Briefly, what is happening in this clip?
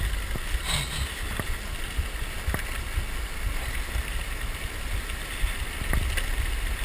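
Wind buffeting a handlebar-mounted action camera's microphone while riding a road bike: a steady low rumble, with a few faint clicks and knocks from the bike over the road.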